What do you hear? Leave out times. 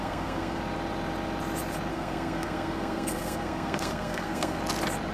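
TYM 2515H compact tractor's diesel engine running steadily while its backhoe digs out a tree root, with scattered cracks and knocks from the bucket working the root and soil.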